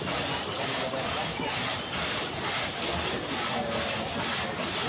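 Hand saw cutting through wood in steady back-and-forth strokes, about two a second.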